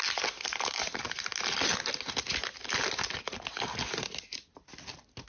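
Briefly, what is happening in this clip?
A Pokémon TCG Battle Styles booster pack's foil wrapper being torn open and crinkled.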